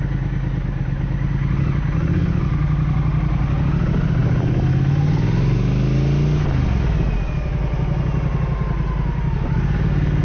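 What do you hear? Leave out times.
Triumph Speed Twin 1200's parallel-twin engine running under way at town speed, heard from the rider's seat.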